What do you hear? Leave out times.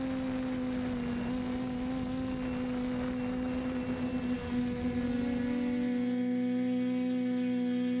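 TBS Discovery Pro quadcopter's TBS 1000KV brushless motors and propellers whining steadily in fast, low flight, heard through the onboard camera.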